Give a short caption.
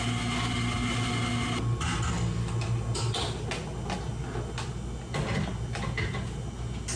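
Cafe counter work sounds over a steady low machine hum.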